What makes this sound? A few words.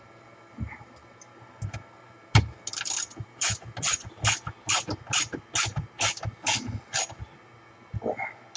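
ratchet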